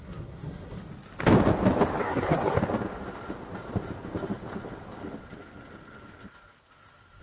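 A clap of thunder breaks about one and a half seconds in, then rumbles and fades over several seconds, with rain falling steadily underneath. A second thunderclap breaks near the end.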